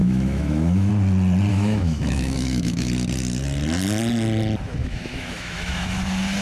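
Rally car engines revving hard on snow, their pitch rising and falling again and again as the drivers work the throttle, with abrupt switches from one car to another. In the last couple of seconds one engine holds a steady high drone.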